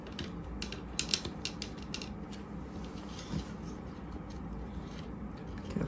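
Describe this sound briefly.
Scattered light clicks and taps of a screwdriver, screws and housing parts being handled while a small air compressor's cylinder head is taken apart, over a faint steady hum.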